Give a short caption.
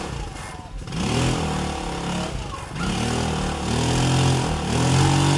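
Sport go-kart engine revving up and down repeatedly, its pitch rising and falling several times.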